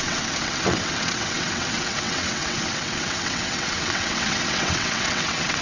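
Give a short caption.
A metal spatula scrapes and knocks on a steel flat-top griddle in a series of sharp, irregular strokes.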